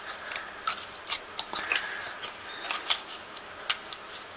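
Scattered faint clicks and light scrapes of a plastic phone-battery case being handled and pressed shut around a new lithium cell pack.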